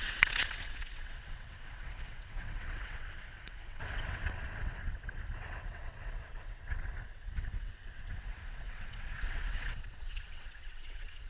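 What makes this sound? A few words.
wind and water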